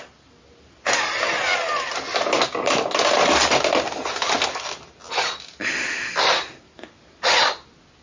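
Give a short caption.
Robosapien toy robot's small geared motors whirring and clicking as they drive its arms and body through the factory motor test.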